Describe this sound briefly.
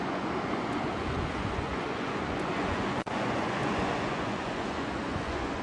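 Ocean surf breaking and washing over a rocky shore, a steady rushing, with wind buffeting the microphone.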